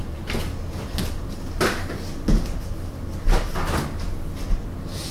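Footsteps and light knocks across a kitchen floor, then a refrigerator door pulled open near the end with a short rush of noise.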